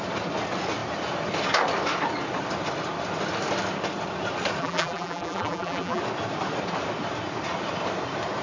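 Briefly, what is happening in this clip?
Amusement-park passenger train running along the track, heard from an open car: a steady rumble of wheels on the rails, with a few sharp clicks as the wheels pass over rail joints.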